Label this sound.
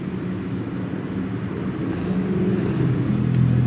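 dog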